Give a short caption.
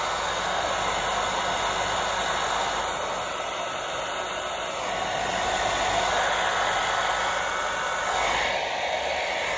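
Handheld hair dryer blowing steadily, rising and falling slightly in loudness.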